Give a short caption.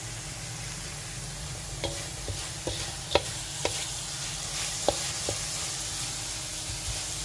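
Crumbled tempe orek sizzling in a wok as a wooden spatula stirs it, a steady frying hiss that starts after a short quieter stretch.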